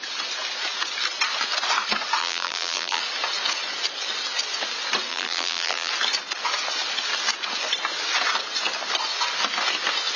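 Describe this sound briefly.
Hail falling with rain, a steady, dense patter of countless sharp ticks as individual hailstones strike the ground and the things around it.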